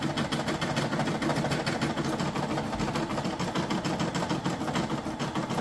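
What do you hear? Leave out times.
Brother SE625 embroidery machine stitching at speed, its needle running in a fast, even rhythm, as it works through the last part of the design.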